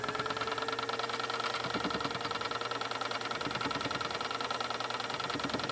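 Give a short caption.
Filing machine (die filer), belt-driven by a 1930s Leland Electric variable-speed reversible motor, running with a fast, even reciprocating rhythm over a steady motor whine as the file cuts a steel workpiece.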